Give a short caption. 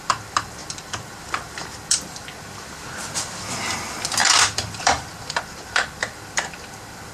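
Irregular sharp clicks and light knocks from the metal arm of a Huina 580 model excavator, its small parts and cables being handled and fitted on a workbench.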